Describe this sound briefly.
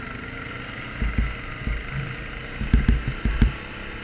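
Yamaha Grizzly ATV's single-cylinder four-stroke engine running while riding.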